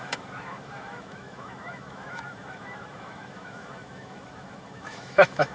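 A large flock of geese honking, many overlapping calls at once, the birds stirred up, likely by a bald eagle chasing them. Two short louder sounds come near the end.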